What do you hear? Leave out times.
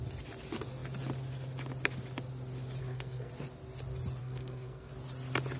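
Scissors cutting end-grain balsa core blocks.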